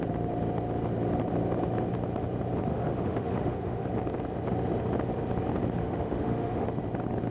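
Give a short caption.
BMW R 1200 GS boxer-twin engine running under way at a steady, slowly drifting note, with wind rushing over the bike-mounted camera's microphone.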